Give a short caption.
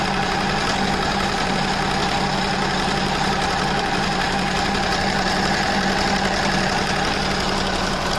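Pfaff Creative 1469 computerized sewing machine running steadily at speed, stitching through thick fabric.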